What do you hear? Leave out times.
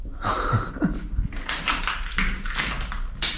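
Footsteps and scuffing on a gritty floor of dirt and debris: irregular taps and scrapes.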